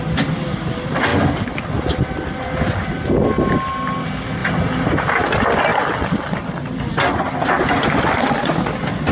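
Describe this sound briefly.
Cat 312E L tracked excavator's diesel engine and hydraulics running steadily while its steel bucket scrapes into a pile of old bricks, with repeated clatters of bricks knocking and tumbling against the bucket.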